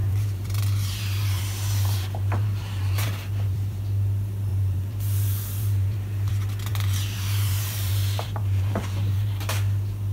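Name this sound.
paper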